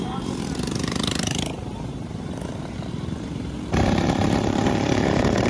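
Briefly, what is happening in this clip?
Motorcycle engines and road noise of a moving procession.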